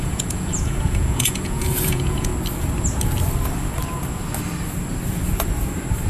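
Low, steady rumbling background noise on the microphone, with a few faint clicks.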